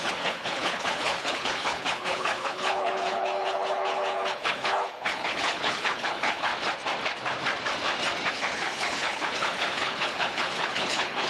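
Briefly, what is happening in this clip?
Narrow-gauge steam train rolling past with a fast, even rhythmic clatter.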